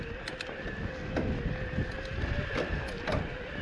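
Mountain bike rolling along a trail: a steady hum over wind and rolling noise, broken by several sharp clicks and rattles.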